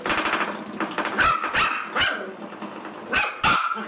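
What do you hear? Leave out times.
Eight-week-old Pomeranian/Miniature Australian Shepherd puppy barking at a spring door stop: short, sharp, high barks in twos and threes, with quieter growling between them.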